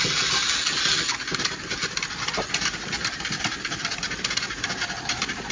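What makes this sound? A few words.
toy motor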